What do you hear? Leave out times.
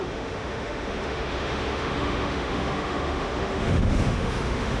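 Road traffic: car and truck engines running and passing on a busy street.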